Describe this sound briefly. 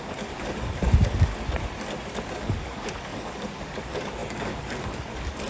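Heavy rain falling steadily, an even hiss with scattered close drops ticking on a nearby surface and a low steady rumble underneath.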